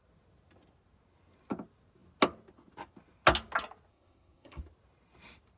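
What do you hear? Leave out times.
Plastic pop clips being pried out of a car's rear trunk trim cover with a trim tool, and the cover handled: irregular sharp plastic clicks and knocks.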